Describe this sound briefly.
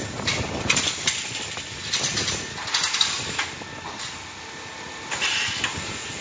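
SAIZAR automatic strapping machine running a transversal and longitudinal strapping cycle.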